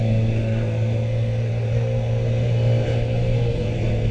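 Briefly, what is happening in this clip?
Yamaha R6 sport bike's inline-four engine running at steady revs while riding in slow city traffic, still in first gear.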